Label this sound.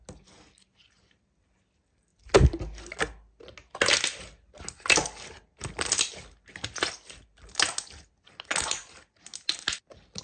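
slime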